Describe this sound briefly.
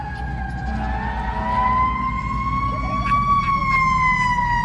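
An emergency vehicle's siren wailing.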